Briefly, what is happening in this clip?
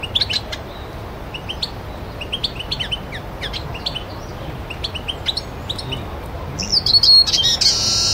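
Small finches chirping and twittering in short, high calls.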